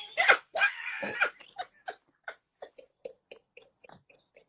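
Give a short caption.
Men laughing hard: a loud burst of laughter.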